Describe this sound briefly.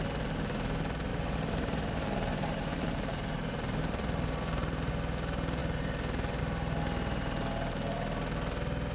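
Skid steer engine running steadily under load, driving a homemade stump grinder whose cutter disc is grinding into a stump, heard from inside the cab with wood chips spraying against it.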